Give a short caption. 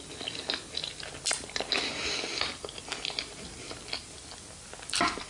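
Close-miked chewing and wet mouth sounds of a person eating bites of moist red velvet sponge cake, with a few sharp clicks.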